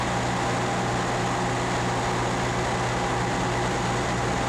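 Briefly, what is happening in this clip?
The OctaKong vibratory pile driver, a giant rig of linked vibratory hammers with hydraulic drive, running as a loud, steady mechanical drone with several fixed pitches.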